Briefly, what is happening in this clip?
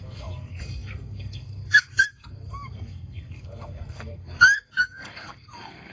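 Dog barking: two pairs of short, loud barks.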